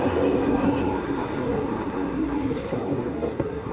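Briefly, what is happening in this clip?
NS VIRMm double-deck electric multiple unit accelerating out of the station and passing close by. Its traction motors whine in a pitch that rises as it speeds up, over a rumble of wheels on rail.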